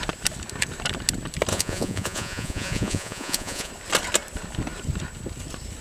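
Mountain bike rolling over a rough, stony track: tyres crunching on loose rock, with many sharp, irregular clacks and rattles from the bike over a low rumble.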